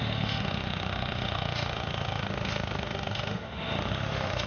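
Steady engine rumble, like a diesel idling, as a toy remote-control tracked excavator drives off across sand, with a brief dip about three and a half seconds in.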